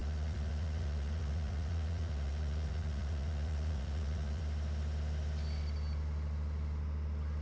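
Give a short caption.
A steady, unchanging low mechanical hum, like an idling engine or motor.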